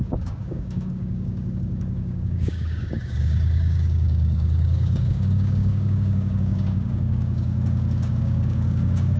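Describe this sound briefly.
1968 Chevrolet C60 grain truck's engine running as the truck drives slowly.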